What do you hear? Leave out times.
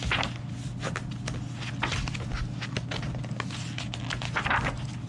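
Pages of a thick softcover book being turned and smoothed flat by hand. A few short papery rustles and flaps come through.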